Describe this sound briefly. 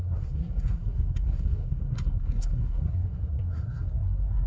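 Low, steady rumble of a car heard from inside the cabin as it drives along a concrete track, with a few faint clicks and knocks.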